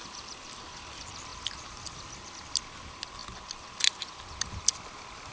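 Scattered sharp clicks and small knocks of steamed mud clam shells being pried open and handled while eating, about half a dozen over a few seconds, over a low steady rumble.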